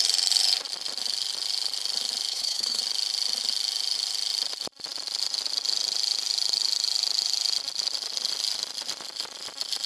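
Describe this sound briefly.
Small alcohol-fired Stirling engine running at speed, its flywheel and linkage giving a steady, high-pitched whirring rattle. This is the fastest of the collection's engines.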